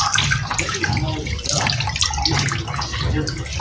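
Water streaming and dripping into a plastic basin of water as a lump of raw beef tripe is squeezed out by hand while being washed, with irregular small splashes throughout.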